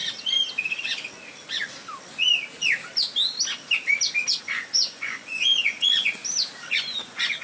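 A chorus of many birds chirping at once, short notes that rise and fall, overlapping without a break.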